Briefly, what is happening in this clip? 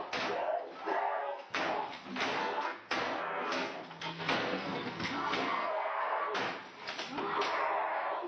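A boy yelling and screaming while a computer keyboard is banged again and again on a desk, many sharp slams in quick succession.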